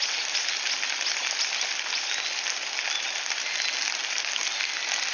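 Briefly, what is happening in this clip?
Steady rain falling on a carpet of wet fallen leaves: an even hiss full of small, irregular drop ticks.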